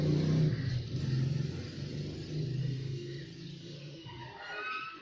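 Low rumble of city road traffic, strongest in the first half and fading toward the end, with a few short high-pitched notes near the end.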